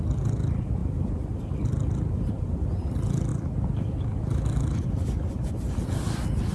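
Ginger tabby cat purring with a low steady rumble while being stroked on the head, close to the microphone.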